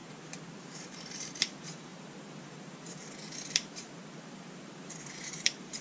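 Freshly sharpened Wilkinson Sword scissors cutting through cloth in three strokes about two seconds apart, each a brief slicing hiss ending in a sharp snip as the blades close, followed by a smaller click. The clean cuts show the scissors cutting well again after sharpening.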